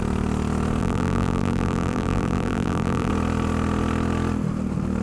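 Go-kart engine running steadily at speed on the track, its note dipping briefly near the end and then picking up again.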